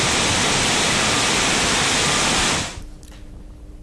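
Steady rushing hiss of water that stops abruptly about three seconds in, leaving near silence.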